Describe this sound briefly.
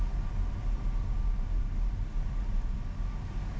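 ACE Forma tractor's 50 HP Kirloskar diesel engine running steadily under load, driving on the road at about 33–34 km/h.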